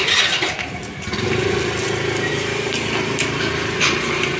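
A motor vehicle engine running steadily at an even pitch, setting in about a second in.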